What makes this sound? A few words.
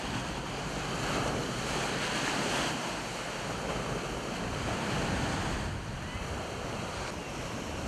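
waves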